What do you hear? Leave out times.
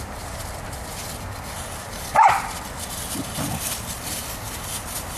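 Dog barking in play, a Siberian husky puppy and a Samoyed romping together.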